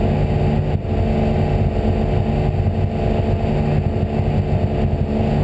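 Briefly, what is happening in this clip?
Porsche 911 GT3 R's flat-six race engine heard from inside the cockpit, a loud, continuous engine note. The pitch holds fairly steady for most of the time.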